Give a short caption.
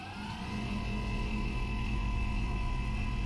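Richpeace large-format automatic sewing machine with a rotary sewing head starting up.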